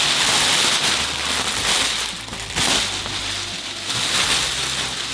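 Plastic bubble-wrap packing rustling and crinkling as it is pulled out of a cardboard box, with one sharp snap about two and a half seconds in.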